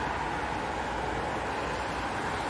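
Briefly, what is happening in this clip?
Dense city street traffic.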